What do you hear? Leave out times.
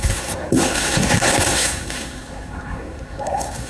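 Bubble wrap crinkling and rustling as wrapped parts are handled in a cardboard box, with sharp clicks.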